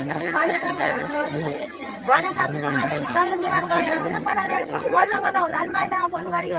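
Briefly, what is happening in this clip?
Several people talking at once, their voices overlapping in continuous chatter.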